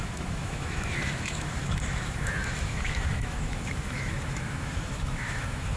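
Low, steady rumble on the microphone, with faint short bird calls about once a second and a few sharp clicks.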